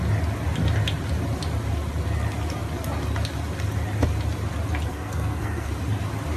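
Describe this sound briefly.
Batter-coated chicken pieces frying in hot oil in a pan: a steady sizzle dotted with scattered pops and crackles.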